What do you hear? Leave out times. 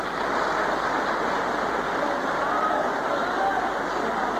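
A snooker cue striking the cue ball with one sharp click.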